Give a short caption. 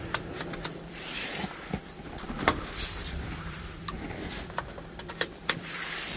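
Truck diesel engine idling with a steady low hum, under scattered knocks, clicks and clanks from handling the coupling gear between cab and trailer.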